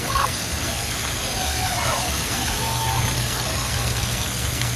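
Splash-pad water jets and spray falling in a steady hiss, with a few faint voices calling in the background.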